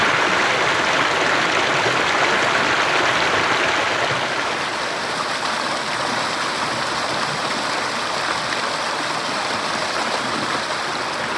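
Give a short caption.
Shallow rocky creek flowing over and between rocks.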